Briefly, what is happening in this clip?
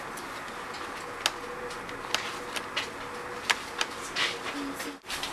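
Light scattered clicks and taps as a 2.5-inch laptop hard drive is handled and set down into the drive bay of a MacBook Pro's aluminium case, over a steady low background hiss.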